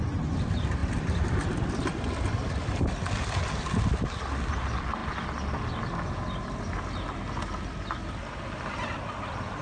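Steady outdoor street noise, a low rumble and hiss with vehicle sound, over a rough potholed gravel street. Two sharp knocks stand out about three and four seconds in.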